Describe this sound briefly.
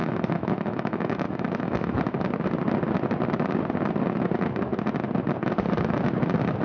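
Daytime fireworks: a dense, unbroken barrage of aerial shell bursts and firecracker bangs, the reports so rapid that they run together.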